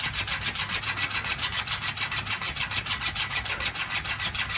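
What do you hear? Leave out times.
Electric flopping-fish cat toy running.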